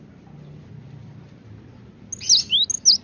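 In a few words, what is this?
tit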